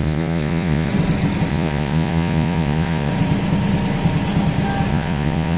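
A steady low rumble with no clear beginning or end.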